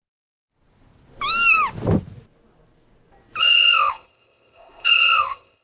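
Kitten meowing three times, short high-pitched mews that rise and then fall, with a dull thump just after the first mew.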